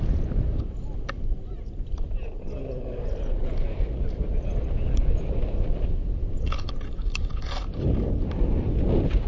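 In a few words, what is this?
wind noise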